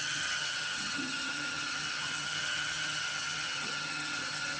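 Electric fishing reel's motor whining steadily as it winds in line against the pull of a heavy fish on a deeply bent rod.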